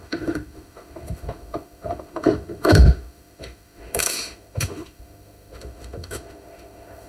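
Plastic clicks and handling noises as a replacement wheel module is pressed into its bay in the underside of a Vileda VR 302 robot vacuum, with one sharp, loud knock about two and a half seconds in as the module seats. A short scraping rustle follows a second later, then a few faint clicks.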